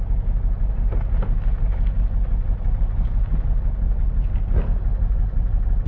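ATV engine idling steadily, a low rumble with a few faint ticks; the rumble grows louder and fuller near the end.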